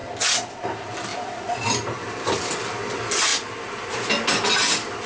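A sharp bushcraft knife slicing through a sheet of paper held in the air: five or six quick hissing cuts, a sign of a keen edge.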